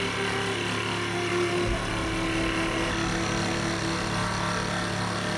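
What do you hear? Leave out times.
Ryobi electric scroll saw running, its fine blade moving rapidly up and down as it cuts through a thin wooden board.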